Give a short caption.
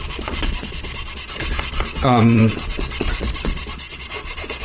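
A cloth rubbing over the bare wooden fretboard of an unstrung ukulele, a scratchy rubbing as the fretboard is wiped clean with a little oil.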